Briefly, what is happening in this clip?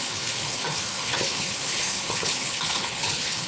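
Diced mixed vegetables sizzling steadily in a stainless steel pot, stirred with a wooden spoon that scrapes and clicks against the pot.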